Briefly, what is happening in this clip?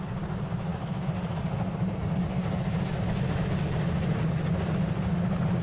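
Heavy German 2-10-0 freight steam locomotive working a train of hopper wagons.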